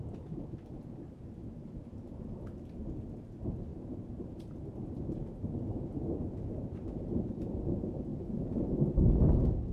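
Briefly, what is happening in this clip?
Thunder rumbling in long rolling swells over falling rain.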